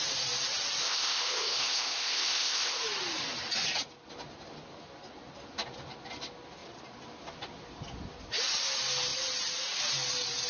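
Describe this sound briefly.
Angle grinder grinding a steel tube frame: a high whine over a steady hiss, its pitch wavering as the disc is pressed onto the metal.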